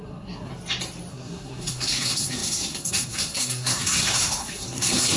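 Water running into a shallow-filled bathtub and splashing, in uneven surges that are loudest about four and a half seconds in, over a low steady hum.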